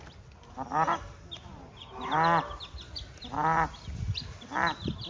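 Broody black hen disturbed on her nest by a hand reaching under her, giving five calls about a second apart, each rising and falling in pitch. Newly hatched chicks peep rapidly and high-pitched.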